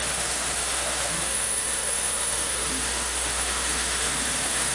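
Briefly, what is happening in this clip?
Vibratory bowl feeder running: the drive unit under the stainless steel bowl hums steadily and low while plastic bottle caps rattle along the bowl's track.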